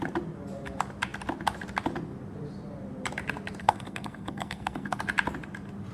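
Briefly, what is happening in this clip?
Typing on an HHKB keyboard whose Topre switches are fitted with Novatouch stems and silenced with Hypersphere rings.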